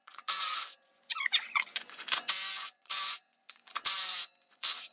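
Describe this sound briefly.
Cordless impact wrench hammering in many short bursts with brief pauses between them. It is breaking loose and spinning off the Loctite-coated nuts that hold a wheel spacer to the hub.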